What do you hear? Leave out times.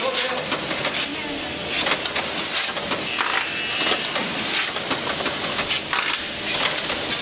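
Leepack RT-110 rotary pouch packaging machine running: a dense, fast clatter of its mechanism with a steady hiss.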